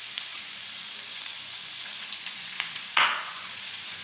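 Finely chopped onion frying in hot oil, a steady sizzle with a few small crackles. About three seconds in there is a louder spurt of sizzle that fades quickly.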